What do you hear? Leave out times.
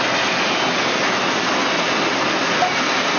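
Rotary drum compost sieving machine running: its perforated steel drum turning with compost tumbling and sifting through it, a steady mechanical noise.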